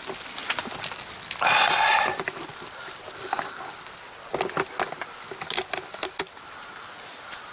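Split firewood blocks clacking against one another as they are set into a stone-ringed fire pit: a string of short sharp wooden knocks in the second half, after a rustle about one and a half seconds in.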